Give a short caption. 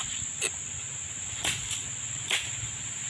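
Steady high-pitched insect drone from the plantation.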